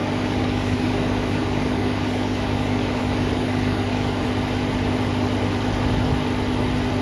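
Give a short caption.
Aquarium air pump running with a steady hum and hiss, feeding the tank's bubble curtain.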